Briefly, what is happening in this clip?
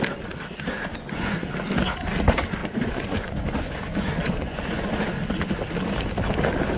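Mountain bike descending a dirt singletrack at speed: a constant rushing of tyres and air, broken by frequent sharp clattering knocks as the bike rattles over bumps and roots.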